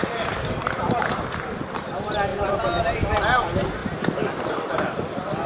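Indistinct voices of players and onlookers talking and calling out across an open football pitch, over a steady low rumble with scattered short knocks.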